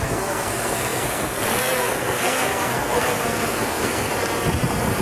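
A motor running steadily with a humming pitch that wavers slightly, over a constant hiss.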